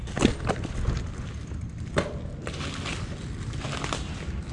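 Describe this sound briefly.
Riding noise from a moving bicycle: a steady rumble of tyres and wind on the microphone, broken by a string of sharp clacks and rattles as the bike jolts over bumps.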